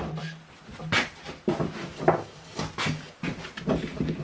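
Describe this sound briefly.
Irregular metal clinks and knocks as a steel C-frame bushing press and its adapter cups are handled and fitted around a rubber control-arm bushing, some knocks sharp and loud, over a low steady hum.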